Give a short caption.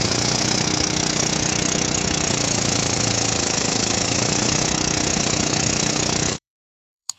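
Motorized rice thresher running steadily.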